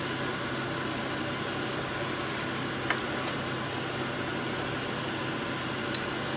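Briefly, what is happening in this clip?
A wooden spoon stirs crab curry in a metal pot, giving a few short sharp clicks as spoon and crab shells knock against the pot, over a steady low hum and hiss.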